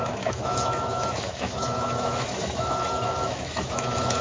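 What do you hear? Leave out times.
Electrolux LAC17 top-loading washing machine agitating the wash.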